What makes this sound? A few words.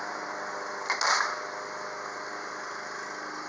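salmon ladder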